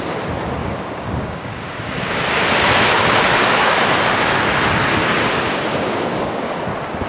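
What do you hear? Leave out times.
Sea waves breaking on a shingle beach of rounded pebbles and washing up and back over the stones.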